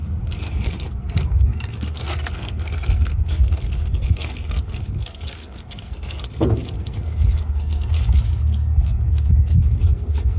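Plastic crinkling and rustling as a small bottle and its wrapping are handled, with scattered light clicks and a low rumble underneath.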